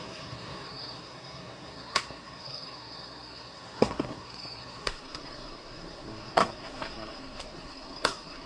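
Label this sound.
insects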